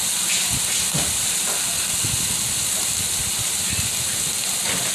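Diced bell peppers, onions and jalapeños sizzling steadily in a frying pan, with scattered small pops.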